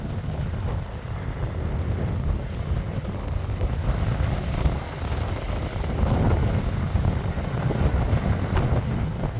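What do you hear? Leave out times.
Strong wind buffeting the microphone with a heavy low rumble, over storm waves breaking and surf washing up a pebble beach.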